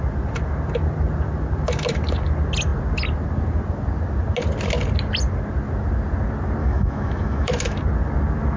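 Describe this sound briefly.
A small bird pecking at a pickup truck's side window glass.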